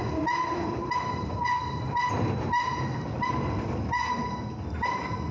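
A steel rail sliding over steel rollers on a rail-unloading wagon as the rake moves slowly forward: a short ringing metallic squeal repeats about every two-thirds of a second over a steady low rumble.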